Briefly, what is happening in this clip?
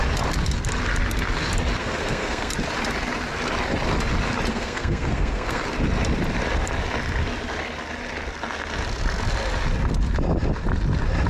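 Mountain bike riding over dirt and gravel singletrack.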